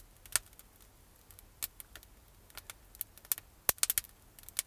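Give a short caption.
Open wood fire crackling, with irregular sharp snaps throughout over a low steady rumble.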